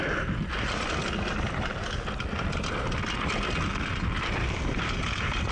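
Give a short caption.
Mountain bike riding down a dirt flow trail: a continuous rumble of tyres on dirt with frequent rattles and clicks from the bike over bumps.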